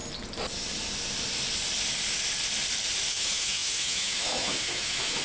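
Strips of raw veal dropped into hot oil in a frying pan, searing with a steady sizzle that starts about half a second in and holds.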